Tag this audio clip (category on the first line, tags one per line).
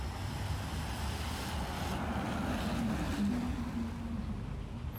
Sound effects > Vehicles
rain
tampere
vehicle